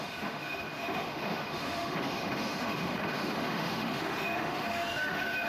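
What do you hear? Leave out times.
Baldwin narrow-gauge steam locomotive sounding its steam whistle.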